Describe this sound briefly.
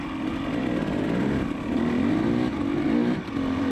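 Dirt bike engine running under constant throttle changes, its pitch rising and falling over and over as it climbs and slows.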